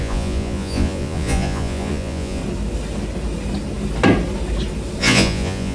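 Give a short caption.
Steady low gym hum with scattered sharp clicks and knocks.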